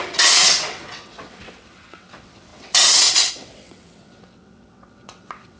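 A wheeled power cord being rolled over to the workbench: short rattling, scraping bursts of about half a second each, right at the start and again about two and a half seconds in. A few light clicks follow near the end.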